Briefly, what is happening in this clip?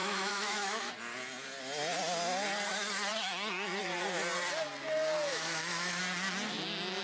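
Several motocross dirt bike engines revving hard through corners and climbs, their pitch constantly rising and falling as the riders shift and throttle on and off.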